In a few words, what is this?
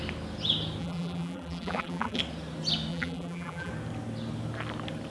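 slurp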